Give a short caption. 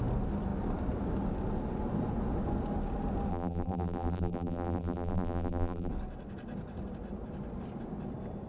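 Steady road and engine noise inside the cabin of a moving vehicle, with a faint whine that slowly falls in pitch.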